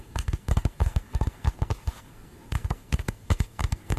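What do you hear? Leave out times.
Quick, irregular tapping on plastic, with stretches of scratching on it.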